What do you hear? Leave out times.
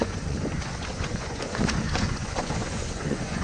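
Mountain bike riding down a rough trail: wind buffeting the microphone over a steady tyre rumble.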